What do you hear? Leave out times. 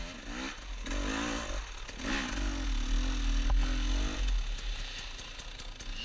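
Enduro dirt bike engine revving up and down hard as the bike is ridden along a rough trail.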